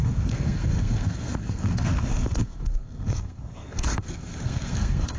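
Wind rumbling on the microphone while a spinning reel is cranked to play in a hooked carp, with scattered sharp clicks and knocks from the reel and rod being handled.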